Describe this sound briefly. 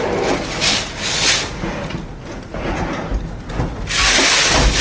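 A built-in oven being slid into its wall-cabinet niche: rubbing and scraping of the oven casing against the cabinet.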